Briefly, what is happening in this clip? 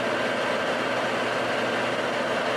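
Soldering fume extractor fan running with a steady rushing noise and a faint high whine.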